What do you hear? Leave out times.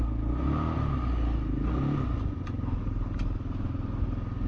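ATV engine running under way, its revs rising and falling several times.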